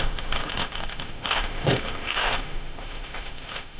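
Wrapper of a 2024 Topps Series 1 baseball card pack being torn open and crinkled by hand, in a few short rasps, the loudest about two and a half seconds in.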